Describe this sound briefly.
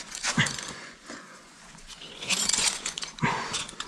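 A caver breathing hard with effort while climbing out at the top of a rope ascent, with a few sharp knocks and scrapes of gear and boots on muddy rock.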